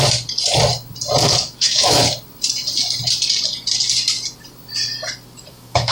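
Cake scraper smoothing the final coat of buttercream around the side of a cake on a turntable: a run of soft scraping strokes about two-thirds of a second apart over the first couple of seconds, then fainter, scattered scrapes.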